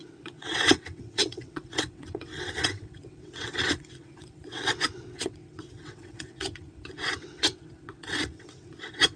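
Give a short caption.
Carving knife slicing white pine in short, irregular strokes, each cut a brief scrape of the blade through the wood, with pauses between cuts.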